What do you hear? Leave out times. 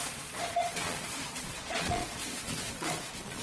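Supermarket checkout ambience: short scanner beeps at irregular intervals.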